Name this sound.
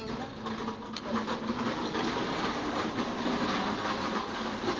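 street ambience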